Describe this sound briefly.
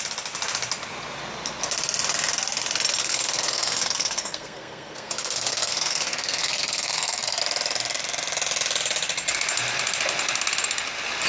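Demolition hammer chipping at brick and concrete, hammering almost without a break.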